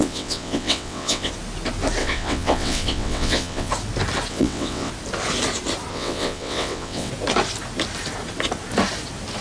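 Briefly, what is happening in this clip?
Close-up eating sounds: wet, irregular chewing clicks and lip smacks from a mouthful of rice and mutton fat curry, mixed with the soft squish of fingers working rice and curry together on a steel tray.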